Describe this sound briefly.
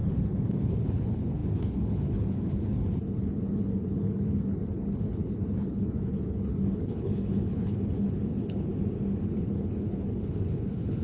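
Airliner cabin noise in cruise flight: a loud, even low rumble of the engines and airflow, with a steady hum underneath.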